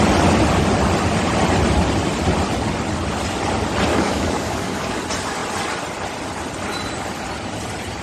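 Steel container gantry crane collapsing after being struck by a ship: a loud crashing rumble of falling steelwork that peaks at first and dies away over several seconds, with a couple of fainter knocks later on.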